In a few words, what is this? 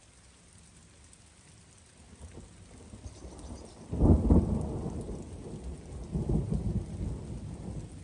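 thunder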